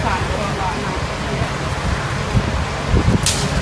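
Outdoor street ambience: a steady low rumble with faint voices, and one brief sharp swish about three and a half seconds in.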